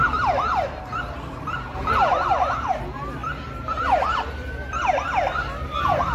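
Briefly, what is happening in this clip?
Police motorcycle sirens chirping in short runs of quick falling whoops over a low rumble.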